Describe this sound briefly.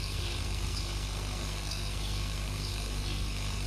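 Birds chirping.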